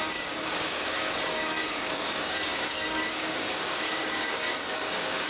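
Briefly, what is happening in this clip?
Elio Valeri 4M/65E automatic wood copy lathe running, its cutters working wooden blanks: a steady, dense rasping of wood being cut over a constant machine hum, without a break.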